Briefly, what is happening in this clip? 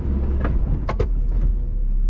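Off-road vehicle driving slowly over a rough dirt trail: a steady low engine and drivetrain rumble with scattered knocks and rattles as it bumps over ruts.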